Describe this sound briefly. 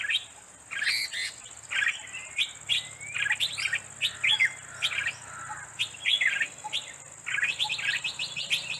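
Many birds chirping in a dense chorus of quick, overlapping short calls, with a steady high-pitched whine underneath.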